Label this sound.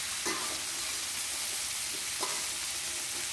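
stir-frying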